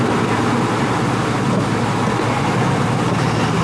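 2005 Dodge Magnum R/T's 5.7-litre Hemi V8 idling steadily through a Flowmaster American Thunder exhaust, a low even sound heard from inside the cabin with the windows down.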